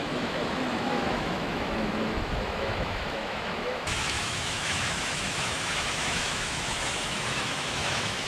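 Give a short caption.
Steady rush of a tall waterfall pouring off a sandstone cliff, swollen with spring snowmelt.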